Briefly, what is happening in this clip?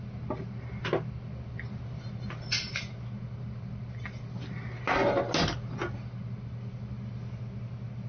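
Die-cast metal toy cap gun being unscrewed and taken apart with a screwdriver: scattered sharp clicks and clacks of small metal and plastic parts.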